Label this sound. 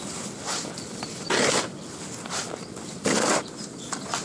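snow shovel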